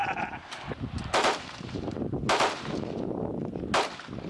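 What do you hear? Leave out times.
A rifle fired on full automatic.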